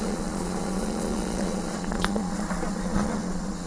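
A steady low hum in the background, with two faint clicks, one a little after two seconds and one about three seconds in.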